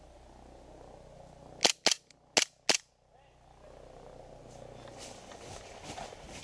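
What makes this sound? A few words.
airsoft pistol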